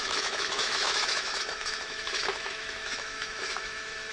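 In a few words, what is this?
paintball loader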